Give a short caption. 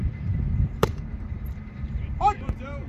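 Baseballs popping into a catcher's mitt.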